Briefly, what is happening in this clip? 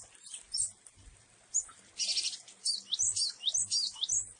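Caged cinereous tit (glatik wingko) singing varied phrases.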